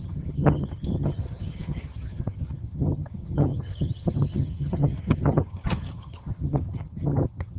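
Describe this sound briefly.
Footsteps and the bumps and rustle of a handheld phone being carried while walking, an uneven run of knocks. Indistinct voices come in faintly.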